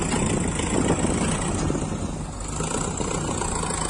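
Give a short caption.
Diesel engines of a Sonalika DI 750 tractor and a JCB 3DX backhoe loader running together, the tractor working under load as its rear blade drags loose soil.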